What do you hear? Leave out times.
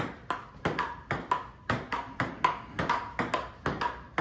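Table tennis rally.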